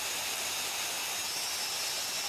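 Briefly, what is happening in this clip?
Steady rushing outdoor noise, like running water.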